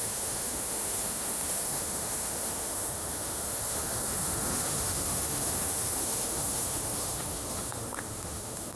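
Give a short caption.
A large pile of bundled matchsticks igniting in a chain reaction.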